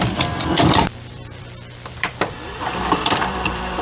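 Clothes rustling and handling noises, with a few sharp clicks and knocks, as someone puts on a flannel shirt over a thermal. The loudest rustling is in the first second. After that a steady low hum sits underneath the scattered clicks.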